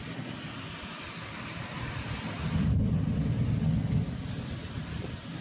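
Thunder cracks about halfway through and rumbles on for a second or two over the steady hiss of heavy rain.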